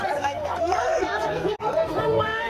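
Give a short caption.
Several voices talking over one another in an excited crowd of children and adults.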